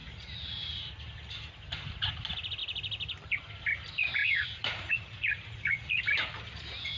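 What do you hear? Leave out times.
Small songbirds singing.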